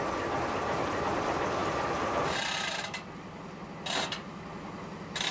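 GE B32-8 diesel locomotive's 12-cylinder prime mover running at idle close by, a dense steady rumble that falls to a quieter, evenly pulsing low hum about two and a half seconds in. A few brief hisses cut through in the second half.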